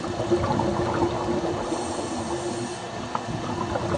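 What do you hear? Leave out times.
Scuba diver's regulator breathing underwater.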